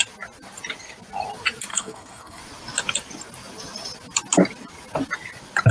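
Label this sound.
clicks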